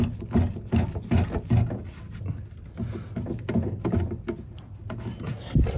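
Pliers clicking, scraping and knocking on the hose clip and the stuck bottom radiator hose at the water pump outlet as the crusty hose is worked loose: a run of short metal knocks with rubbing between them, and one louder thump near the end.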